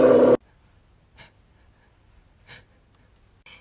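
A woman's voice holding one steady sung note, cut off about half a second in, then near silence broken by three faint short sounds.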